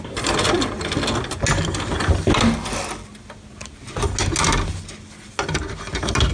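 Electric sewing machine stitching a seam through layers of fabric, running for about three seconds and then stopping. Then a few sharp clicks and snips as the work is pulled free and the threads are cut with scissors, the loudest about four and a half seconds in.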